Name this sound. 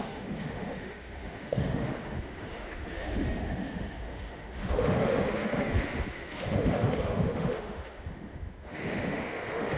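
ocean waves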